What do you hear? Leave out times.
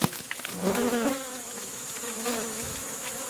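Honey bees from a basket hive that is being taken down, buzzing around and close past the microphone.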